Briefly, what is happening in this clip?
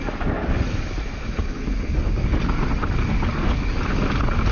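Devinci Troy mountain bike ridden fast down a rough downhill trail: a continuous clattering rattle over the rough ground.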